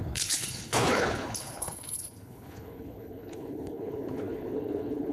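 Two pistol shots about half a second apart, each with a short echoing tail. They are followed by a brief high ringing tone and then a steady low drone.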